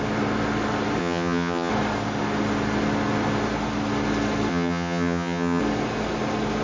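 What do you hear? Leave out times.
Work-truck engine idling steadily.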